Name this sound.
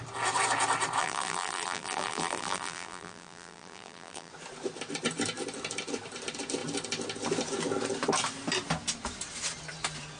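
power tools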